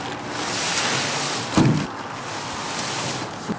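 Nylon tent fabric rustling and crinkling as a Coleman Swagger Instant Up 2P tent is pulled open and spread out by hand. There is a sharp knock at the start and a heavy thump about one and a half seconds in.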